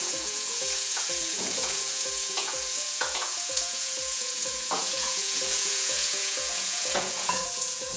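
Chopped onion sizzling in hot oil in a metal pan, with a steady hiss, while a metal spatula stirs and scrapes it around the pan.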